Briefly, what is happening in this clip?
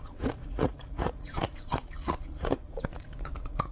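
Close-miked biting and crunching of small pieces of clear ice, with many sharp cracks and crunches in quick, irregular succession.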